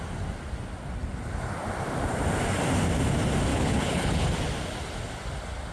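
Sea waves breaking on a pebble beach, one wave swelling to a peak about three seconds in and then washing back down, with wind buffeting the microphone.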